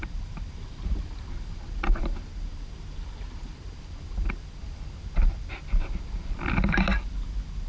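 Small sailing boat under way: a steady low rumble of wind and water along the hull, with scattered knocks and creaks from the boat's fittings and rigging, and a louder burst of clattering knocks about three-quarters of the way through.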